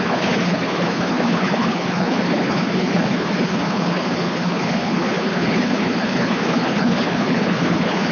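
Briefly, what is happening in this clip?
Insects trilling steadily in a high, evenly pulsing tone over a soft background hiss.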